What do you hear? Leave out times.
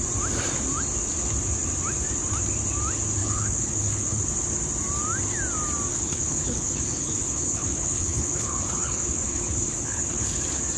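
Steady high-pitched drone of insects, with short rising bird chirps here and there over a low background hiss.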